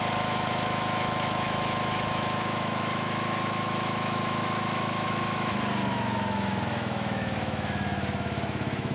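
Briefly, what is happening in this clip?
Lincoln Weldanpower AC/DC welder-generator running at speed just after starting, on its first run after a slip-ring repair: a steady engine drone with a high steady whine.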